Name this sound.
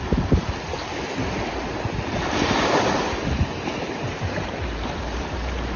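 ocean waves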